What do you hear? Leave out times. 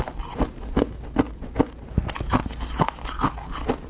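Close-miked crunching and chewing of refrozen ice blocks: a dense, irregular run of crackling crunches as the ice is bitten and broken between the teeth.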